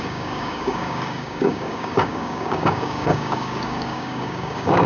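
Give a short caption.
Handling noise from car parts being worked by hand: a handful of light clicks and knocks.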